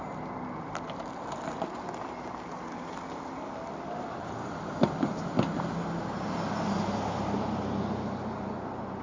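A motor vehicle going by, its low engine hum swelling about six and a half seconds in and then fading, with two sharp clicks a little after four and a half seconds in.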